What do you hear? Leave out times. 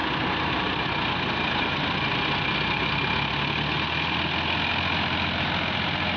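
Diesel engines of a combine harvester and a Sonalika tractor running steadily at an even speed while the harvester tows the stuck tractor.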